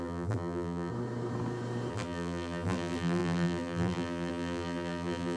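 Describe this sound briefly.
Bridgeport milling machine running with no cut being made, a steady motor hum with a few faint ticks.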